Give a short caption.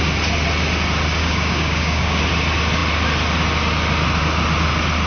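Heavy diesel engine running steadily at one speed, a low drone.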